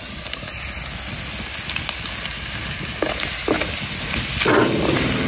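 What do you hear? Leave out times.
Chopped bacon and leftover barbecued meat sizzling in a pot on a small alcohol camping stove.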